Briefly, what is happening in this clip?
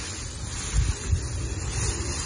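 Tall grass swishing against legs in a steady walking rhythm as people wade through it, over the low rumble of wind on the microphone.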